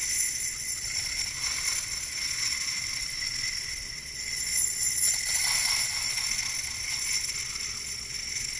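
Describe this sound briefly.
Steady high ringing tones from a hand-held cylinder cupped around the microphone, with soft rubbing and a few brief brushing swells as the hands move it.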